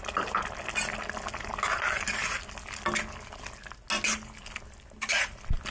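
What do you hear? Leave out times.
Steel spoon stirring a thick lotus-stem curry in a metal kadai: soft wet stirring and scraping.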